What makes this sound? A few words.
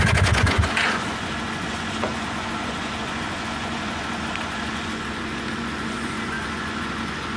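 car engine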